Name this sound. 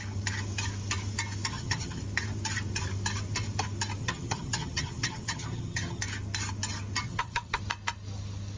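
spatula on griddle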